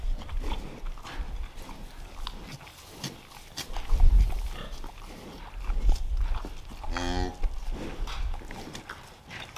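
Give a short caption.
Jersey cow licking her newborn calf, with a run of short rasping licks.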